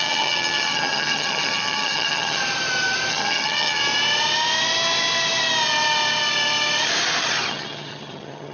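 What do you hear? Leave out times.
Corded electric drill boring into a steel truck frame rail.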